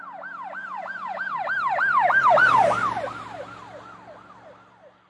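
Police siren wailing in a fast up-and-down yelp, about four sweeps a second. It grows louder to a peak about two and a half seconds in, fades, and cuts off suddenly just before the end.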